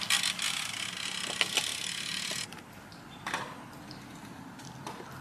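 Rear freehub of a Canyon Aeroad SLX 8 Di2 road bike buzzing with fast ratchet clicking as the bike coasts past. It stops abruptly nearly two and a half seconds in, leaving only a few faint clicks.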